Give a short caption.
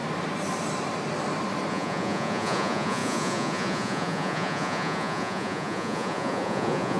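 Glass-factory machinery running: a steady, even noise with a faint hum throughout.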